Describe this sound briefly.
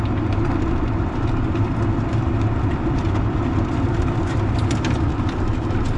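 48-volt electric Club Car DS golf cart driving on pavement at about 10 mph.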